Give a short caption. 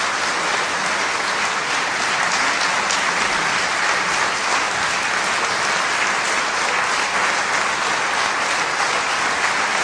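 Concert audience applauding steadily.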